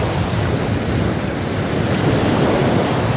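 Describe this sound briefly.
Sea surf washing in, a steady rushing that slowly swells and ebbs.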